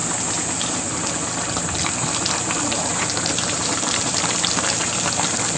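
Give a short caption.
Ginataang tulingan, bullet tuna and long green chilies in coconut milk, bubbling steadily in a metal pot, with many small pops and a steady high hiss.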